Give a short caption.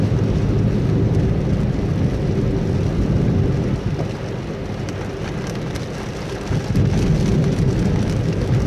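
Rain falling on a car's windscreen and roof, heard from inside the cabin, over the low rumble of the car driving on a wet road.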